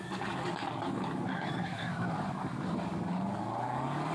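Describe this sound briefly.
Subaru Impreza rally car's flat-four boxer engine accelerating hard through the gears as it passes.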